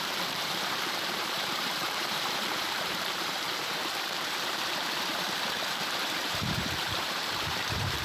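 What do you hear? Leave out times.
Shallow stream of clear water flowing and splashing over stacked river stones in small cascades, a steady gurgling rush.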